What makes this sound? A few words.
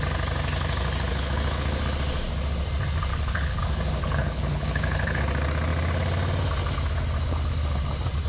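motorcycle engine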